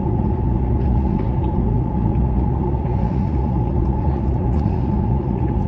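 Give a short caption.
Steady mechanical hum of an air-conditioning system with a steady mid-pitched whine, over faint soft chewing.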